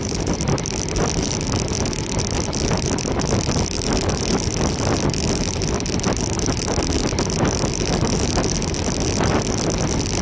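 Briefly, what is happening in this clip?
Steady wind rushing over the microphone and tyre and road noise from a road bike riding along, with a constant high hiss.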